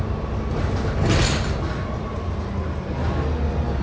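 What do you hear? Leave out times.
Volvo B7TL double-decker bus driving along, heard from inside on the upper deck: a steady deep drone from its six-cylinder diesel and driveline, with a high steady whine of the vacuum-cleaner-like kind that bus enthusiasts call a 'hoover'. Body rattles and light knocks come through.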